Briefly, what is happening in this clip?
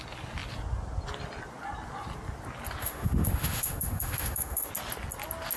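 Footsteps on a dirt path as a small dog is walked on a leash.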